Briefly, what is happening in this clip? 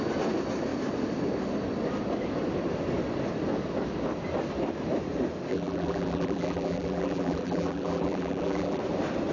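Freight train cars rolling steadily past on the rails with a continuous rumble.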